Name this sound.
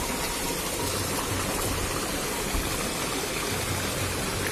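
water sloshing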